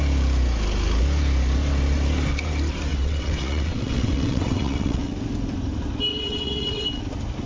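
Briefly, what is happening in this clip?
Motorcycle engine running hard on a muddy off-road climb.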